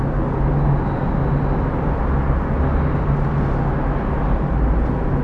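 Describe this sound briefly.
Office background ambience: a steady low rumble and hum under an even wash of indistinct noise, with no distinct events.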